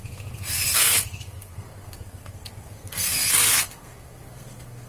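Cordless drill driver driving screws into a plastic sander housing in two short bursts, about half a second in and again about three and a half seconds in, the motor's whine rising in pitch as each starts.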